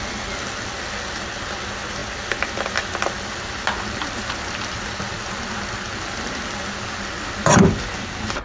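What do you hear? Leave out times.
Squid pieces sizzling steadily in a frying pan, with a few sharp knocks and clinks here and there.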